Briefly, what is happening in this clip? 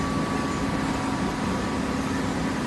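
Horizontal hydraulic baler running, a steady machine hum from its motor and hydraulic pump, with a few faint steady tones over the noise.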